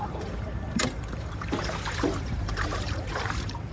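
Pedal boat moving across open water: water lapping along the hull over a low, steady rumble of wind on the microphone, with a single knock about a second in.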